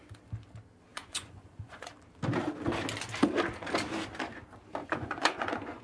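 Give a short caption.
Things being moved about in an open refrigerator: bottles and jars clink and knock irregularly, and a plastic gallon milk jug is handled and taken out.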